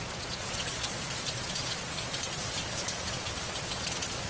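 Steady rainfall: a constant hiss dotted with many small drop ticks.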